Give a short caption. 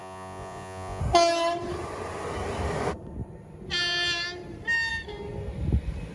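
Passing trains sounding two-tone horns in a rapid succession of short clips.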